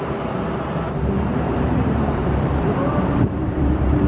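Passenger boat's engine running with a steady low rumble.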